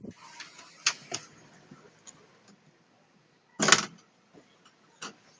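A few scattered knocks and rubs of handling noise on a phone held close to a crawling baby. The loudest is a short thud about three and a half seconds in, with fainter clicks around it.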